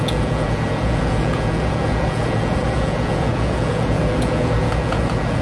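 Steady low mechanical hum, like a fan or kitchen appliance running, with a few faint light clicks of a metal measuring spoon against a cardboard seasoning box.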